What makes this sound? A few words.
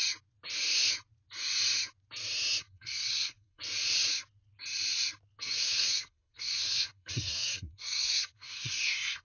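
barn owlet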